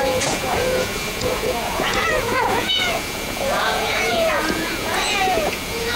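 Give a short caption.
Newborn kittens mewing.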